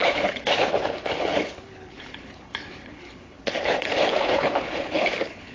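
Crispy fried onions rattling as they are shaken out of a canister and scattered by hand onto a casserole, in two bursts with a short pause between.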